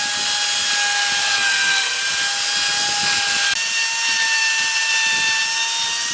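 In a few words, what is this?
power tool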